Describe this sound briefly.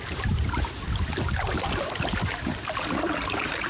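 Water splashing and sloshing around a swimming corgi as it paddles, a dense run of many short, irregular splashes.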